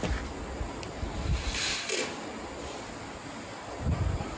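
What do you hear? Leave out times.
Dried osmanthus flowers rustling as hands stir and scoop them in a stainless steel tray.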